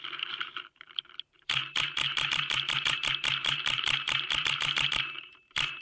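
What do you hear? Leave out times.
Paintball marker firing.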